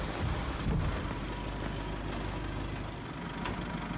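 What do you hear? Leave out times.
Steady low engine and road hum heard inside a moving car, with a few faint clicks.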